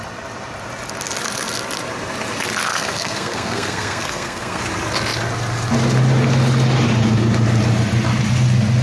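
Cadillac DTS rolling slowly on spoke wire wheels, its tyres crackling and crunching over grit on the road surface. About six seconds in, a steady low hum of the car's Northstar V8 engine idling close by takes over.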